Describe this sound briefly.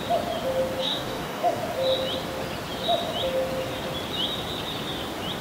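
Forest ambience of birds chirping.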